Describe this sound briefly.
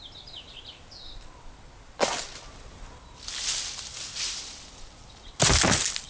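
Small birds chirping in short runs of rapid notes, broken by a sharp knock, a rustle.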